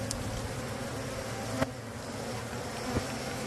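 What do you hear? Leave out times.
A large colony of honey bees buzzing in a steady, dense hum, the colony exposed in its wall cavity during a cut-out.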